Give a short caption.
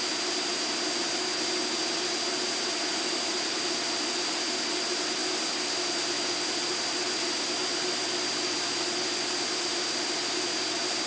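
Steady drone of an Extra 300L aerobatic plane's piston engine and propeller in level cruise, with rushing air, heard inside the closed cockpit. The pitch and level hold steady throughout.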